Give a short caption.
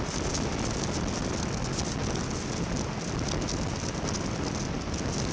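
Steady wind rush over a helmet-mounted camera at road speed.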